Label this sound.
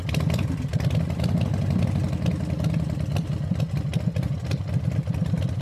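engine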